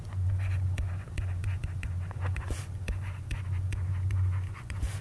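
A stylus tapping and scratching on a pen tablet during handwriting, a quick irregular string of short clicks, over a steady low hum.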